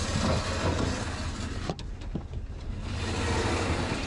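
Steady low rumble of an idling engine, with a sharp knock a little under two seconds in as a car is rolled down a trailer's ramps.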